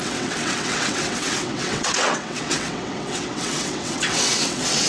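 Paper towel rustling and crumpling in a person's hands as they are wiped. A sharp, louder rustle comes about two seconds in, and more rustling follows near the end.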